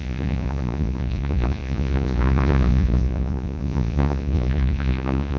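Heavy wind buffeting on a helmet-mounted action camera's microphone at speed, mixed with the rumble and rattle of mountain bike tyres and frame over a loamy, leaf-covered dirt trail.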